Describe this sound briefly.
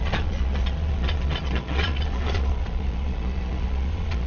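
Sany U35 mini excavator's diesel engine running steadily as it digs, with scattered scrapes and knocks of the steel bucket working stony soil.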